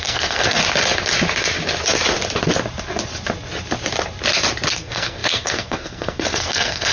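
Clear plastic comic book bag crinkling and rustling as it is handled while a comic is bagged and boarded, in many quick crackles, the sharpest about five and a half seconds in.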